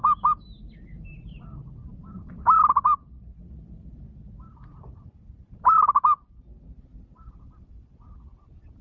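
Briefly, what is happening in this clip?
Zebra dove (local perkutut) cooing.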